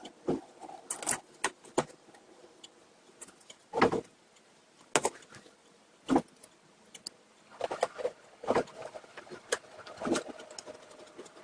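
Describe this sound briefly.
Small metal hardware being fitted by hand to a wooden box lid: scattered sharp clicks and light metal clinks as the parts are handled and set, with a screwdriver turning small screws into the wood.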